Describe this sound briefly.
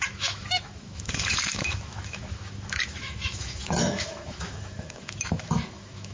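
Budgerigars chirping in short scattered calls while they bathe.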